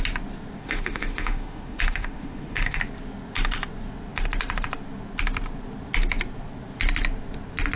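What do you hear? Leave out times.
Mechanical keyboard with lubed Kailh NK Cream switches on a full aluminium plate, under GMK keycaps, being typed on fast and steadily.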